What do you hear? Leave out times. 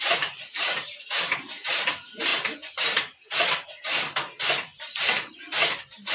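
Hand-cranked chaff cutter chopping green berseem clover and grass.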